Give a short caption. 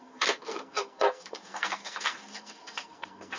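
Pieces of plywood being handled, knocked together and set down on a workbench.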